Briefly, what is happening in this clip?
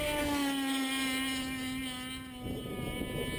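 RC catamaran boat's motor running at speed on the water, a steady high whine that rises and falls slightly in pitch.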